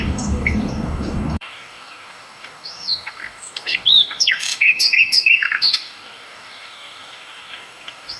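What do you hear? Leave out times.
Common nightingale singing: a varied run of separate phrases of sharp whistles, rapid repeated notes and a couple of longer buzzy rattles, with short pauses between phrases.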